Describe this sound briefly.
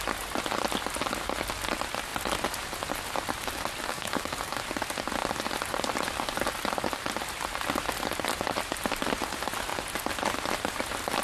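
Steady rain falling, heard as a dense, even stream of small drop ticks.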